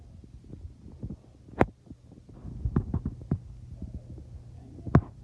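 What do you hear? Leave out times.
A cat playing with a toy mouse on carpet.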